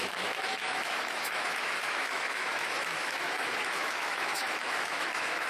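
A crowd of children and adults applauding, dense steady clapping with no break.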